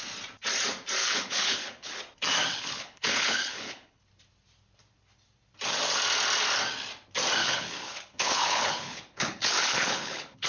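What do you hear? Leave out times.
Cordless power driver run in many short bursts.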